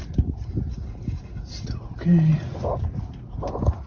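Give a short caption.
Scattered metal knocks, clunks and scrapes as a heavy automatic transmission, resting on a trolley jack, is shifted and lined up against the engine.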